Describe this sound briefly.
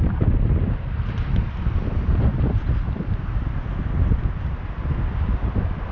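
Wind buffeting the microphone of a camera worn by a moving cyclist, a low, uneven rumble that rises and falls.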